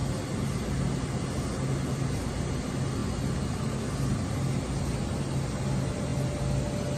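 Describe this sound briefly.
WFL M35G Millturn CNC turning center running with its spindle turning the workpiece: a steady machine hum with a haze of noise.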